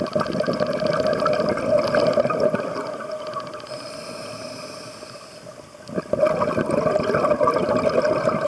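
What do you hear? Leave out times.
Scuba diver breathing through a regulator.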